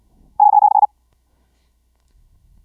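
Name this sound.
Morse code tone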